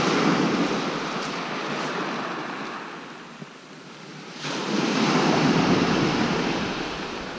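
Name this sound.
waves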